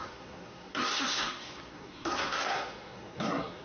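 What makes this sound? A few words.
plastering trowel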